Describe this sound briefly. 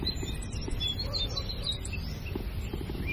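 Birds chirping outdoors: scattered short, high calls over a low background rumble, with a few faint knocks.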